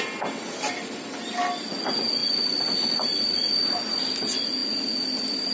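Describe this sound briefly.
Engine-driven circular sawmill: a few sharp knocks of timber on the saw table.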